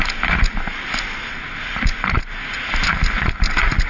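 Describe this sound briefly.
Skis hissing and scraping over snow, picked up by a camera riding with the skier, broken several times by clusters of sharp knocks and thumps.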